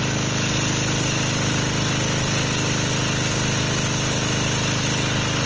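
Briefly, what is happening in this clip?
Pressure washer running steadily while rinsing snow foam off a car: a constant motor and pump hum under the hiss of the spray.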